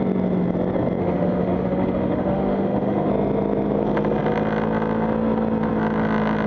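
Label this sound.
motorcycle engine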